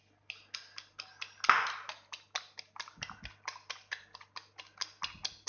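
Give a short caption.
Fork beating a raw egg in a ceramic plate.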